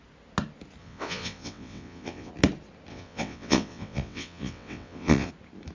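Fingernails picking and scratching at the stuck-on protective covering of a mirror, a string of irregular small clicks and scrapes as it refuses to lift.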